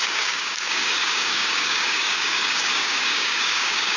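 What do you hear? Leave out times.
Small wood-burning camp stove fire crackling, with scattered pops and snaps over a steady hiss.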